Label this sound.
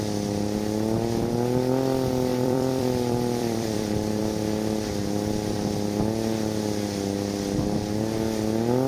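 wind turbine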